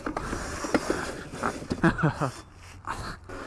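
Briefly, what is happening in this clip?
Small electric dirt bike ridden over rough ground on a hill climb: repeated sharp knocks and rattles from the bike over tyre and ground noise.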